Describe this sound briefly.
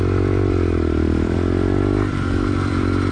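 SSR 110 pit bike's single-cylinder four-stroke engine being ridden, its pitch rising and falling over and over as the throttle is opened and eased off.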